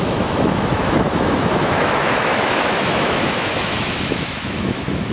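Surf breaking and washing up a beach of crushed seashells: a steady hiss that swells in the middle and eases near the end, with wind rumbling on the microphone.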